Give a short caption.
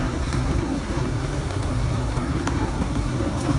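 Hot sauce sizzling faintly in a hot pan as it is poured over grilled chicken for a sizzler platter: a steady low hiss with scattered small pops.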